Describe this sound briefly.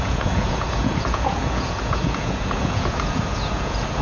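Hoofbeats of a ridden horse cantering on a dirt arena: a steady run of dull thuds and knocks.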